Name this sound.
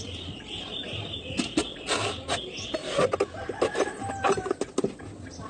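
machete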